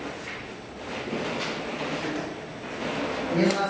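Indistinct low talk around a meeting table, with rustling and sliding handling sounds; a man's voice speaks up near the end.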